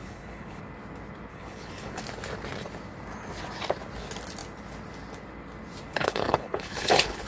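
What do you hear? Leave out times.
Pages of a hardcover picture book being handled and turned.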